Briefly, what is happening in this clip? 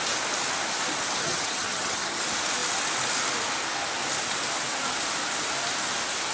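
Steady rain falling and splashing on hard paved ground, an even continuous hiss.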